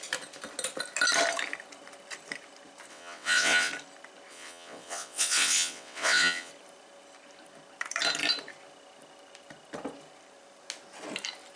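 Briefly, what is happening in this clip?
Small round ice cubes clinking against a glass measuring cup in a series of separate sharp clinks and short rattles, several leaving a brief ringing tone.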